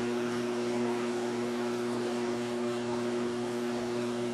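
Steady low electrical mains hum, a few pure tones stacked together and not changing.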